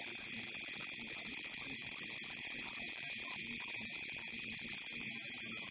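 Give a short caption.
Coil tattoo machine buzzing steadily while the needle works into the skin.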